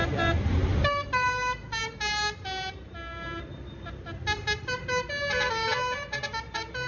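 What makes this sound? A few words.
bus horn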